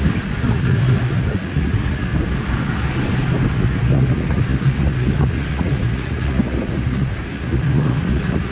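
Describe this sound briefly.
Engine and road noise of a vehicle driving slowly along a street, the low engine note rising and falling several times.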